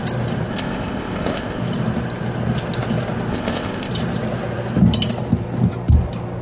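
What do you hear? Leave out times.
Kitchen tap running into a stainless steel sink while conch meat is rinsed under the stream, with small splashes and clicks.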